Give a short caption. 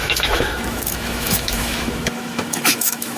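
Hand ratchet with a hex-bit socket turning a bolt on a car's steering knuckle: a run of light metallic clicks and clinks.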